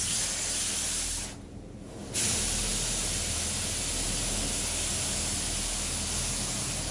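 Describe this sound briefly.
High-pressure rinse jets of a touchless automatic car wash spraying the van, heard from inside the cabin as a loud, steady hiss of water hitting the body and windshield.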